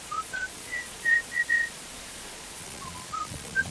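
A person whistling a short tune in clear single notes. Each phrase climbs from a low note to a higher held note, and the phrase comes twice.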